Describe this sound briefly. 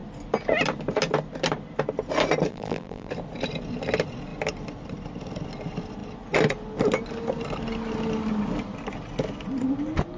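Metal parts of a Ridgid table saw fence head clinking, clicking and rattling as they are handled and worked on by hand, in irregular runs of sharp knocks.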